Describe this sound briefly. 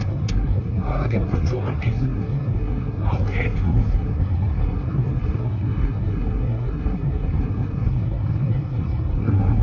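Steady low road and engine rumble heard inside a moving car's cabin while driving at highway speed.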